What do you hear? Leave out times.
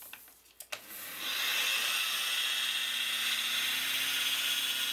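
Slow-spinning rotary car polisher with a foam pad buffing car polish into an acrylic turntable lid.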